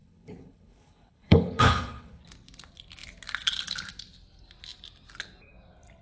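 An egg knocked sharply twice against a glass bowl, then the crackle of the shell being pulled apart as the egg falls into the bowl of flour, with a few small clicks after.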